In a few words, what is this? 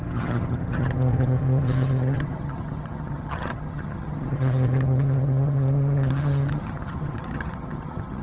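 car engine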